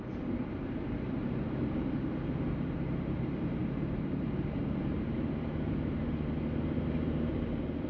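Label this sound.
car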